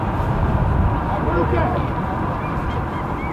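Geese honking: a run of short calls, loudest and thickest right at the start and then sparser, over steady background noise.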